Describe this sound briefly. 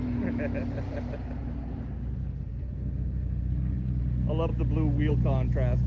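Old hot-rodded trucks' engines driving past one after another.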